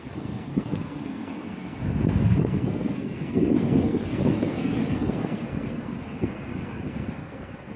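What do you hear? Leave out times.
Wind gusting on the microphone: an uneven low rumble that swells and dies away several times.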